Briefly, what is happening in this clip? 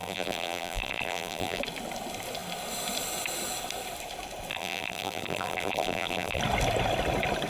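Underwater sound through a diver's camera.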